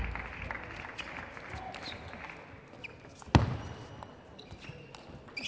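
Table tennis ball on bat and table: a few light ticks, then one sharp, loud click a little past the middle, over a faint murmur of the hall. A dull thump sounds just after the start.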